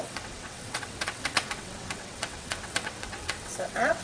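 A quick, uneven run of about a dozen light, sharp clicks, starting about a second in and stopping shortly before the end.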